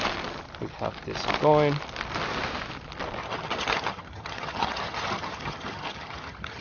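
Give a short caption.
Plastic bag of raised-bed soil mix crinkling and rustling as it is shaken out and handled.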